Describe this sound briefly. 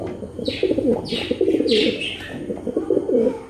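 Domestic pigeons cooing in a throbbing, pulsing way, with several short higher chirps mixed in.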